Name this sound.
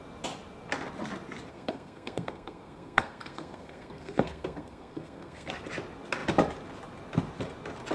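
power scissors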